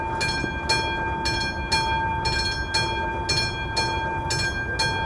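Level-crossing warning bell on AŽD 71 crossing signals, a classic mechanical bell struck in a steady rhythm of about two strokes a second, each stroke ringing on. It is the crossing's active warning that a train is approaching and the road is closed.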